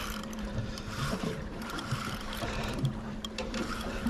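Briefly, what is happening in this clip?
Steady low hum of a boat motor running, with wind and water noise and a few light clicks.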